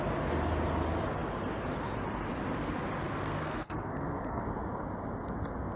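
Steady outdoor background noise with no clear single source, broken by a brief dropout about three and a half seconds in, after which it sounds thinner with faint high ticks.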